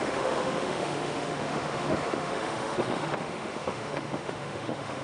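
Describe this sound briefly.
Motorcycle engine running steadily while being ridden along a road, with a low steady hum under a rush of road noise.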